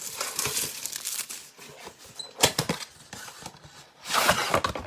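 A cardboard trading-card box being handled and opened: irregular rustling, scraping and tearing of its packaging, loudest in two short stretches, one in the middle and one near the end.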